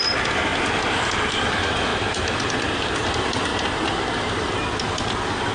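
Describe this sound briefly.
G-scale garden-railway coaches rolling over the track, a steady rumble with irregular clicks of the wheels over rail joints, fading as the train moves away.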